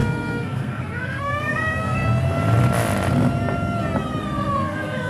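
A siren winds up in pitch about half a second in, holds, then slowly falls away, over the low rumble of slow-moving vehicle engines.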